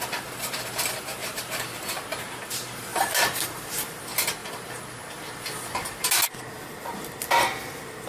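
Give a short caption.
Light clicks and knocks of sheet-metal parts and screws being fitted.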